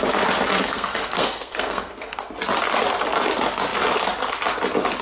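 Plastic crisp packet crinkling and crackling with sharp snaps as hands pull and twist at it, struggling to tear it open.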